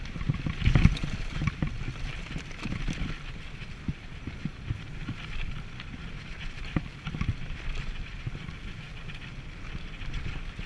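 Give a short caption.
Mountain bike riding fast over a dirt forest track: a continuous rumble and rattle from the tyres and bike jolting over bumps.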